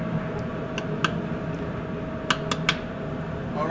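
A metal utensil clinking against a cooking pot: one clink about a second in, then three quick clinks past halfway. A steady kitchen background hum runs underneath.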